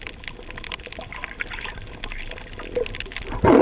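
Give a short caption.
Underwater sound picked up by a GoPro in its housing: faint crackling and scattered clicks.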